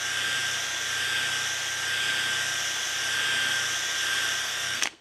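Cordless drill spinning a white nylon rotary brush against a waxed ski base, a steady whir with a high whine, brushing the wax film down. It stops abruptly about five seconds in.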